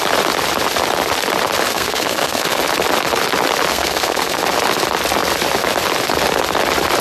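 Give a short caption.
Rain falling, with a dense crackle of drops ticking close to the microphone.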